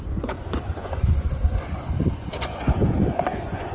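Skateboard wheels rolling on a concrete bowl: a low rumble that swells and eases as the board carves through the transitions, with a few short sharp clicks.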